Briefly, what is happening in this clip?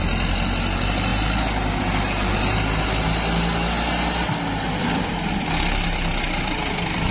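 Diesel engines of farm tractors and a hydraulic crawler excavator running steadily while the excavator digs and loads mud.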